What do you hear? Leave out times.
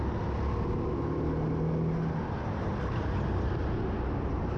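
Go-kart engine running at racing speed, its pitch rising and falling as the throttle is worked through the corners.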